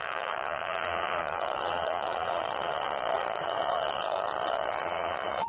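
Steady radio static hissing from a Motorola handheld radio on a weather channel with no clear broadcast. It cuts out briefly with a click near the end, as the channel is switched.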